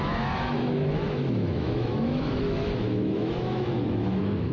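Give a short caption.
Several demolition derby cars' engines running and revving together, their pitches rising and falling.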